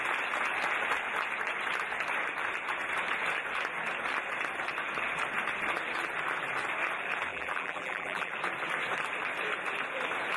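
Audience applauding steadily: dense clapping of many hands that holds at an even level.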